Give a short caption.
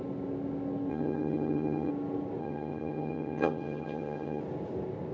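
London Overground electric multiple unit running along the line, heard from the driver's cab: a steady rumble with the traction motors' whine as several held tones that slowly glide, and wheels clicking over rail joints.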